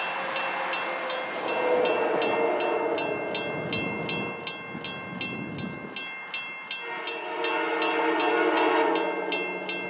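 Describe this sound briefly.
Diesel locomotive horn blowing the grade-crossing signal as the train approaches: long, long, short, long, over a rapidly ringing bell.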